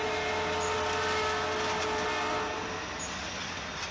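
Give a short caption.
Canadian Pacific Holiday Train's cars rolling past at speed, a steady rumble.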